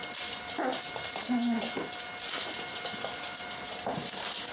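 Springer Spaniel puppy's paws rustling and scratching on spread newspaper, with a couple of short soft puppy whimpers.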